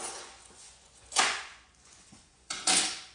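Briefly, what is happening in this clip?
A flat cardboard box being slit open with a knife and its flaps pulled apart: a few short scraping, tearing noises of cardboard and tape.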